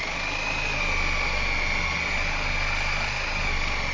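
Reciprocating saw (Sawzall) running steadily as it cuts through the nails holding the old attic-stair frame, with a steady high-pitched whine over a low motor hum.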